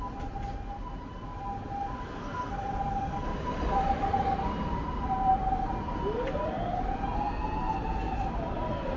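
Ambulance siren sounding its two-tone high-low pattern, the 'pee-po' of Japanese ambulances, switching between a high and a low note about every two-thirds of a second over street traffic. Around the middle a separate tone slides up and then back down over a few seconds.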